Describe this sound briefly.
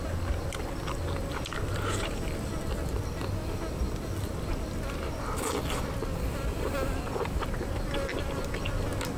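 A flying insect buzzing steadily with a slight waver close to the microphone. Scattered sharp clicks and smacks come from a person tearing and chewing roasted chicken legs.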